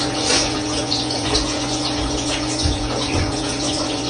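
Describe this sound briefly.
A steady low machine hum holding one constant tone, with a few faint knocks and bumps.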